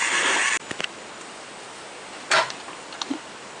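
A 3D pen's small filament-feed motor whirring steadily, cutting off suddenly under a second in. Then a single sharp click about halfway through, with a few faint ticks.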